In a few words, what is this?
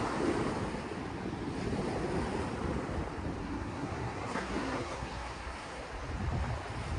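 sea waves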